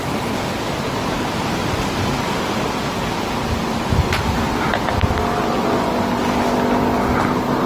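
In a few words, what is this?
wind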